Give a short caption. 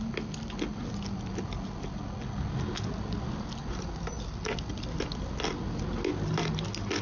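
A person chewing chalk coated in clay paste close to the microphone.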